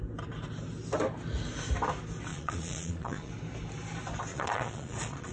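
A large paperback book being opened on a table: the cover and paper pages rustle, and hands smooth the open pages flat, in a few brief scuffs, the loudest about three-quarters of the way through.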